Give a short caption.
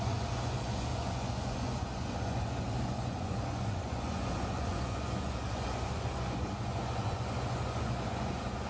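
Cummins QSL9 inline-six diesel of an Ingersoll Rand 12/235 towable screw air compressor running steadily, with a deep hum and a broad hiss of air and cooling fan.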